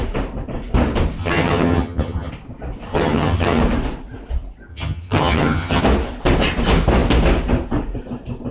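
Fists landing on a duct-taped free-standing punching bag in fast flurries of heavy thuds, with brief pauses between flurries, easing off near the end.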